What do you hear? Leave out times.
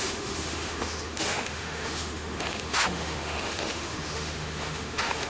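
Spade blade being pushed and stamped into grass turf, with scattered crunches and rustles as the sod is cut and boots shift on the grass, over a steady low hum.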